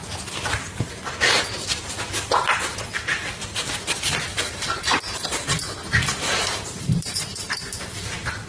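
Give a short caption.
Rottweiler puppy working a wooden puzzle feeder with its nose and paws: irregular clicks and clatters of the plastic covers and the board on a hard floor, mixed with sniffing.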